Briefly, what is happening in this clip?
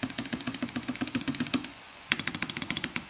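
Fast typing on a custom 60% mechanical keyboard in a glass tray-mount case (Helheim Baldr), with Alpaca V2 linear switches on a polycarbonate plate, PBT keycaps, and the PCB left unscrewed.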